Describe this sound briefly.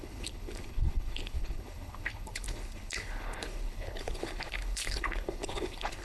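Close-miked chewing of a mouthful of fried Maggi instant noodles and egg, with many wet clicks and smacks.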